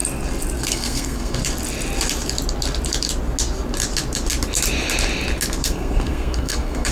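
Diamond painting drills, small resin rhinestones, poured from a plastic zip bag into a small clear storage bottle, falling in as a run of light, irregular clicks with a few busier clusters.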